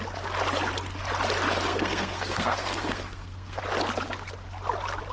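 Wading steps through shallow river water, the water sloshing and splashing with each stride, about five strides at uneven spacing over a steady low hum. The sloshing grows quieter near the end.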